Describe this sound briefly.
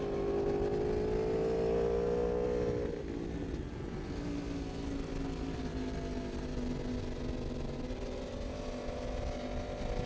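Sport motorcycle engine running at high revs under wind rush.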